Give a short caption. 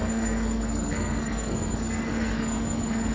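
Steady drone and hum of a ferry's enclosed train deck while the bow door closes.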